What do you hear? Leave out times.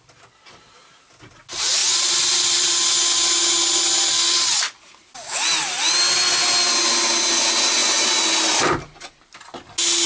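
Cordless drill-driver driving screws into plywood.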